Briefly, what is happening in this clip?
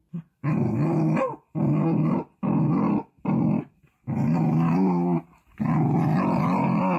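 A Korean Jindo dog growling over and over with its head pushed into a blanket.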